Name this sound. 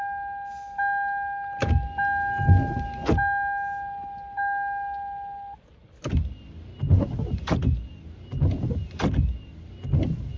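windshield wipers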